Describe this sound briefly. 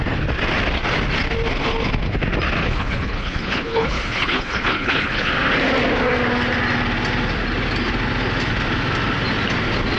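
Motorcycle being ridden: its engine running under a steady rush of road and wind noise, with heavy trucks close by on the road.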